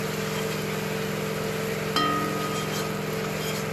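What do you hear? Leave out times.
Butter and spiced halwa masala mixture sizzling and frying in a hot karahi, with a metal spoon now and then clinking and scraping against the pan. A steady low hum runs underneath.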